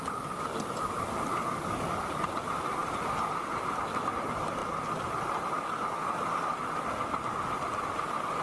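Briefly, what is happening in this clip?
Wheels of a Gauge 1 model steam train's wagons rolling along the track, heard from on board.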